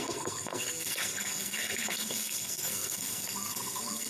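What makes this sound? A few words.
fish trap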